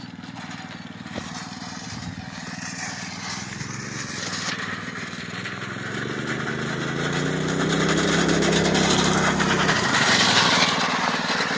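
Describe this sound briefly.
Off-road go-kart's small engine running as the kart drives over dirt, fainter while it is farther off.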